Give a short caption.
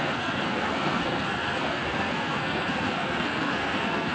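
Rain-swollen floodwater rushing fast and turbulently along a channel: a steady, loud rush of water.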